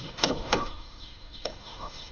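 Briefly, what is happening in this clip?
A songbird singing a rapid series of short descending chirps.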